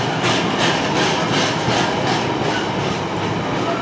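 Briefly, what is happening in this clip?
Intermodal container freight train's flat wagons rolling past, wheels clicking rhythmically over rail joints.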